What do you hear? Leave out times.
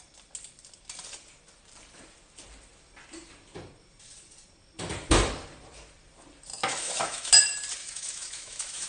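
Kitchen handling sounds: clinks and knocks of a drinking glass and utensils on the countertop.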